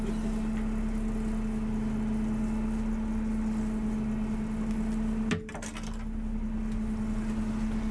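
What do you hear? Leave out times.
Fishing boat machinery running with a steady droning hum over a haze of wind and sea noise, with faint scattered clicks.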